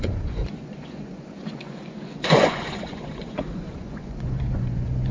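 A crab hoop net splashes into the sea once, sharply, about halfway through, dropped from a kayak. Around it come small clicks and rustles of rope and net being handled.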